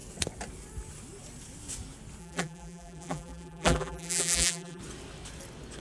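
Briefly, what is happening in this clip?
Scattered knocks, clicks and rustling as a phone is carried along a dirt road and into a car, over a steady low rumble.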